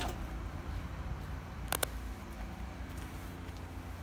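Wind rumbling on the microphone, with two sharp clicks: one just after the start and one about halfway through.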